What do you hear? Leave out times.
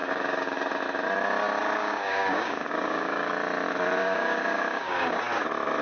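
1994 Kawasaki KX 125's single-cylinder two-stroke engine running while the bike is ridden, its pitch rising and dropping back again several times as it is revved and shifted.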